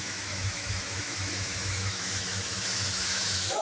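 Steady low background hum under an even hiss, with no distinct event; the hiss swells slightly toward the end.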